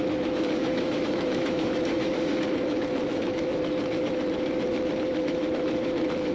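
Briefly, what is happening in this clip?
Hydrostatic tractor's engine running steadily under load as it pulls a small square baler picking up a windrow of hay, mixed with the baler's working mechanism. It makes a loud, even hum with one held tone.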